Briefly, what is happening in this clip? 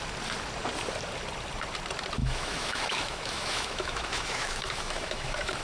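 Rustling and brushing of grass and leafy weeds as people move and grab through them.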